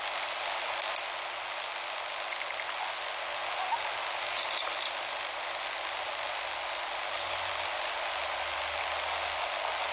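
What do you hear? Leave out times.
Steady rush of flowing river water, with a few faint clicks and short chirps scattered through it.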